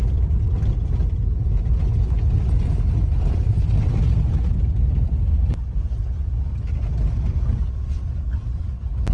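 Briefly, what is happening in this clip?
Vehicle driving on a rough gravel road, heard from inside the cabin: a steady low rumble of engine and tyres with a few sharp knocks and rattles.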